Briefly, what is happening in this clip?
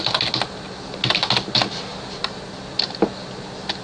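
Typing on a computer keyboard. A few single key presses come first.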